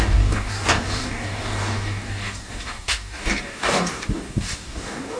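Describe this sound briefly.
Old elevator running: a steady low hum from the car and machinery, broken by a string of clicks and knocks from its door and mechanism.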